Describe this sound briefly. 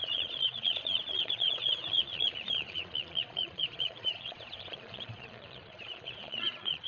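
A brood of muscovy ducklings peeping without a break.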